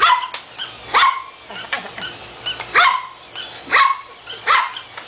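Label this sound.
dog barking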